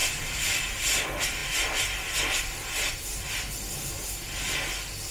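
Gaahleri Mobius airbrush spraying paint: a thin airy hiss that swells and fades in short surges.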